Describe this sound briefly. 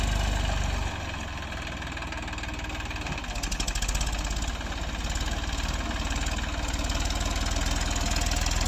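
Eicher 480 tractor's diesel engine running steadily under load while working a rotary implement through a flooded, muddy field.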